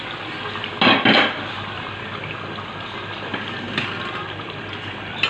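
A steel ladle scraping and knocking against an aluminium pot as mashed boiled pumpkin is scraped out into the cooking pan: two loud scrapes about half a second in and more near the end. Under it runs a steady low sizzle of the frying chicken-and-tomato masala.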